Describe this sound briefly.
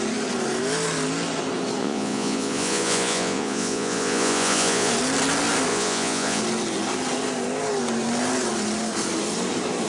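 A field of V8 sprintcars racing on a dirt oval, several engines heard at once, their notes rising and falling as the cars come off and onto the throttle around the track.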